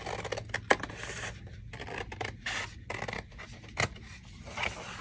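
Scissors cutting through thin cardboard: a run of irregular scraping snips, with a sharper click about a second in and another about four seconds in.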